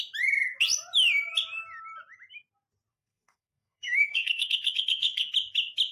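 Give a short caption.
Male white-rumped shama singing loudly: bursts of fast repeated whistled notes and a buzzy rattling trill, broken by two short pauses.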